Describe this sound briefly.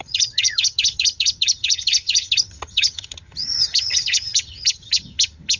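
Bar-winged prinia (ciblek) singing vigorously.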